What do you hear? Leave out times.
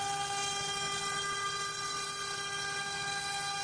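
CA1325 CNC router's air-cooled spindle running with a steady whine while the bit cuts grooves into particleboard.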